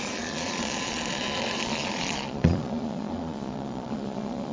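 Electric dog clipper buzzing as its blade shaves the fur between a dog's paw pads; the high buzzing hiss stops about halfway through. A short thump follows, while a steady low hum carries on.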